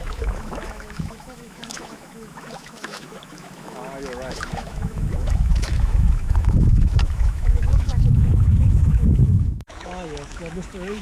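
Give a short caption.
Sea kayak being paddled.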